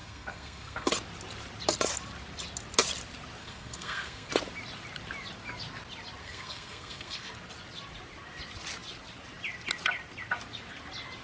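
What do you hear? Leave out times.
Sea snail shells clicking and clattering against a stainless steel bowl as the salad is tossed by hand.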